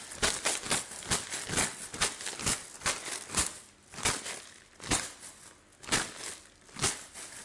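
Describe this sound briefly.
Plastic candy bag crinkled and shaken fast, close to the microphone.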